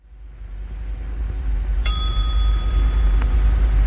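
A low hum fades in, and about two seconds in a small bell is struck once, its clear ring dying away over a second or so.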